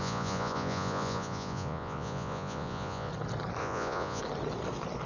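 Footsteps crunching through leaf litter and twigs on a forest floor, with scattered irregular snaps and one sharper snap a little under a second in, over a steady low rumble.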